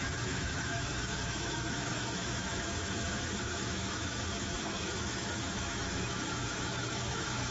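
Crane Hymont toilet refilling after a flush: a steady hiss of water running in, without a break.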